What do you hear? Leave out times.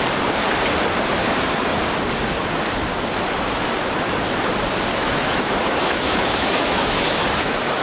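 Rough sea surf, with waves breaking and churning, and strong wind rushing over the microphone. It is a steady, even rush, with no engine note standing out.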